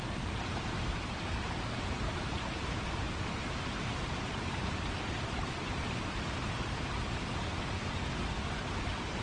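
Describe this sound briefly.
Steady, loud rushing water, an even unbroken noise with no changes.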